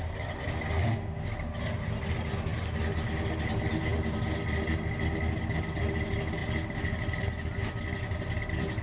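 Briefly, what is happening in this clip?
1968 Chevrolet Impala's 327 small-block V8 running at idle through its exhaust, a steady low burble.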